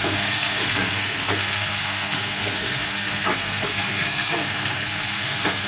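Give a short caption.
Food sizzling in a frying pan over a gas flame, with a metal utensil stirring and scraping against the pan.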